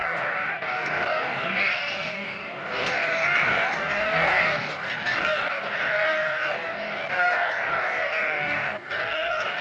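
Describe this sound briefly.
A flock of sheep bleating, with many calls overlapping one another throughout.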